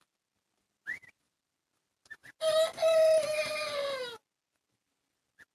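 A long call from farmyard fowl, one drawn-out note that holds and then falls in pitch, lasting under two seconds. Short high peeps come about half a second in and again near the end.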